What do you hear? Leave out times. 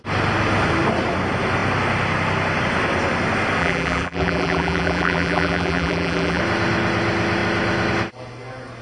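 Loud, steady machinery noise with a constant hum.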